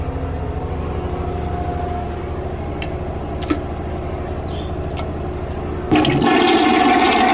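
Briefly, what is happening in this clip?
Toilet flushing.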